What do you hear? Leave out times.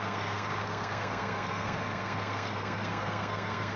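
International 966 tractor's 414 cubic inch six-cylinder diesel running steadily under load while mowing hay, with the New Holland 1465 Haybine mower-conditioner running behind it.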